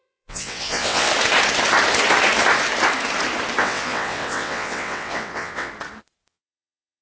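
Canned audience applause, a dense patter of many clapping hands that starts abruptly about half a second in. It is loudest early on, slowly thins, and cuts off suddenly near the end.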